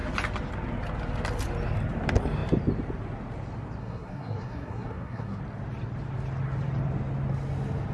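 Clicks and knocks of a camera being handled and set down low on concrete, then a steady low hum.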